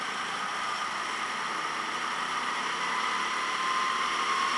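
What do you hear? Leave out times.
Kart engine running at speed. Its pitch rises and eases off again.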